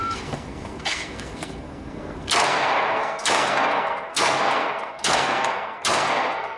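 A short shot-timer beep, then five pistol shots from a Walther PPQ 5-inch, evenly spaced a little under a second apart, each ringing off the walls of an indoor range.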